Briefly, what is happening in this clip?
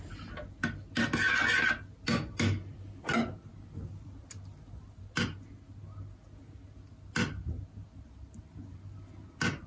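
Metal spoon stirring thick yogurt in a ceramic bowl: quick clinks and wet scraping against the bowl, over and over.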